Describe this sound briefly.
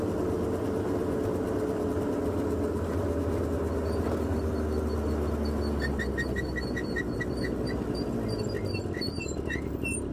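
Honda Gyro X (TD01) 50cc two-stroke single-cylinder scooter engine idling steadily.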